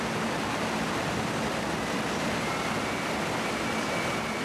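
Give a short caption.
Lockheed Super Constellation's Wright R-3350 radial piston engines running steadily on the ground with propellers turning, a dense, even wall of engine and propeller noise over a steady low hum.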